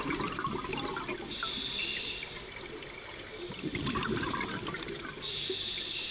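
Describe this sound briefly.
Scuba diver breathing through a regulator underwater: a short hiss on each inhale.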